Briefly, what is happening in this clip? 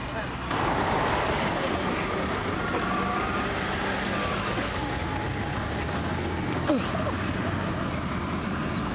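Road traffic.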